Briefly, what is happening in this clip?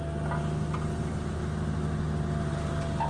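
Caterpillar mini excavator's diesel engine running steadily while it works, with a steady high whine over the low engine drone. There are a few faint knocks as it handles the brush.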